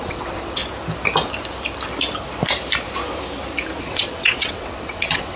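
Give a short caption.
Close-up eating sounds of two people eating chicken curry and rice by hand: wet chewing with many short, irregular smacks and clicks, and fingers squishing curry-soaked rice.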